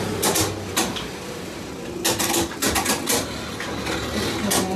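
Spinning Beyblade tops clacking against each other: irregular sharp clicks, with a quick cluster about two to three seconds in and another near the end.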